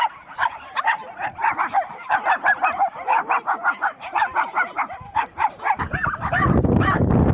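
A crowd of kennelled dogs barking and yapping nonstop, several overlapping barks a second. A low rumbling noise joins near the end.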